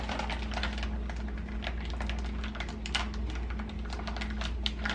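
A saucepan simmering on a gas stove burner, with quick irregular crackling and popping, over a steady low hum.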